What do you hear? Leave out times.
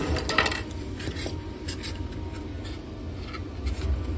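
Polystyrene foam packaging and a plastic toy being handled: foam rubbing and scraping against cardboard and plastic as an insert is worked out of a box and a toy tank is pulled from its foam cradle.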